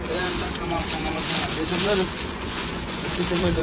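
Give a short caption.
Cloth and plastic packaging rustling and crinkling as garments are handled, over background voices.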